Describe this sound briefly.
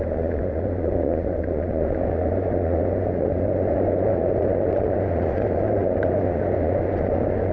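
A 40 hp outboard motor running steadily at speed, pushing a small boat through the sea, with the rush of water from its wake.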